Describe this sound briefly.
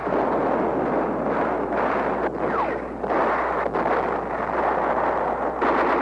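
Battle sounds of gunfire and explosions.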